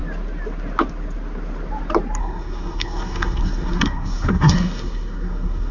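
Scattered light knocks and clicks, roughly one a second, with a louder, deeper thump about four seconds in, over a steady low rumble.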